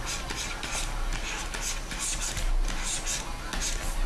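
Stylus scratching across a pen tablet's drawing surface in a run of short strokes, several a second, over a steady low hum.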